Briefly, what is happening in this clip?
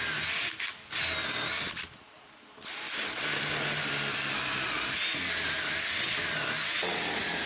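Cordless drill with a long wood auger bit boring into a peeled round log. It runs in several long stretches with short pauses between them, its whine wavering in pitch as the bit cuts.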